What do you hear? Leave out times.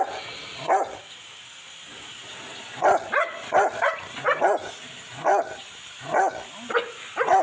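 Rottweiler barking: scattered single barks.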